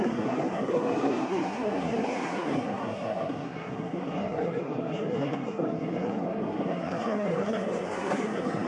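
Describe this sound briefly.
A field of winged sprint cars' V8 engines racing, several engines at once rising and falling in pitch as they throttle on and off through the turns.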